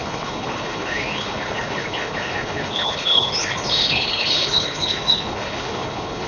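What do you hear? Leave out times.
Birds calling in the background.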